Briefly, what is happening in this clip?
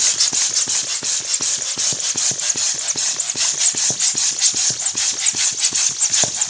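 Electric balloon pump blowing air into a balloon: a continuous hissing rush of air with a fast, even pulsing.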